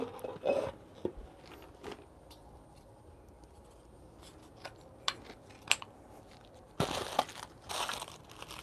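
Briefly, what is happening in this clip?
A few scattered sharp clicks and taps.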